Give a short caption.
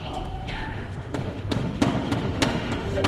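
Badminton smash.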